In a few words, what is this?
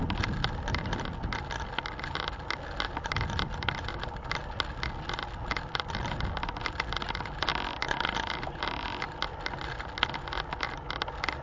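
passing car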